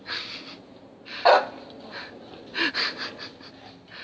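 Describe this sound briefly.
Two Chow Chows play-fighting in snow.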